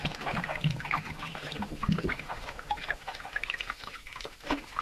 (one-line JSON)
{"title": "under binkchorstbrugge, Den haag", "date": "2011-12-15 16:00:00", "description": "hydrophones under water, nikolaj Kynde", "latitude": "52.06", "longitude": "4.34", "altitude": "2", "timezone": "Europe/Amsterdam"}